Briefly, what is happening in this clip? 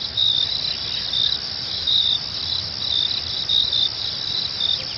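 Crickets chirping in a steady chorus: a continuous high trill with evenly repeating chirps pulsing over it.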